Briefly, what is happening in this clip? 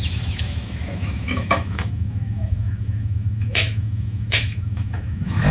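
Outdoor ambience: a steady high-pitched insect drone over a low rumble, with clusters of short bird-like chirps.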